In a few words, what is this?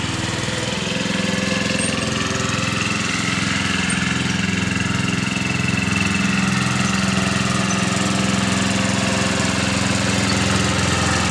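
lawn tractor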